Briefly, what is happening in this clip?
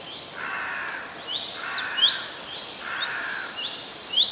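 Birds chirping: a short rising chirp repeated over and over, over busy higher twittering.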